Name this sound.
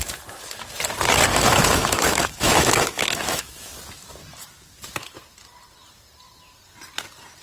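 chicken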